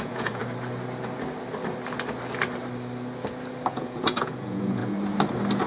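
Scattered light clicks and taps as the bolts of a car's rear light cluster are fitted back by hand, about a dozen small clicks at uneven intervals over a faint steady hum.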